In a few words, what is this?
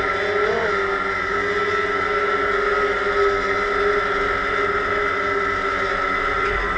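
drone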